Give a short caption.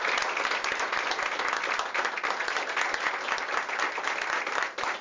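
A roomful of people applauding, many hands clapping at once.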